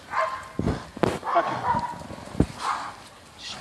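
A dog biting and tugging at a trainer's bite suit, with a few dull thumps from the struggle and a man shouting "Yeah!" over it.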